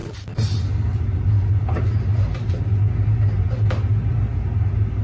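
A steady low rumble comes in suddenly about half a second in and carries on, with a few light clicks from a small metal bench vise being handled.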